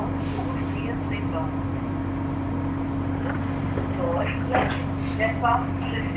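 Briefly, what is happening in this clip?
Steady interior drone of a city transit bus, broken by two abrupt cuts. The last and longest part is a constant hum with a steady low tone while the bus stands at a stop, with a few short stretches of indistinct talk over it.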